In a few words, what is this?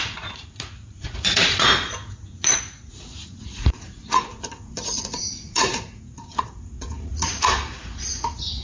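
impact wrench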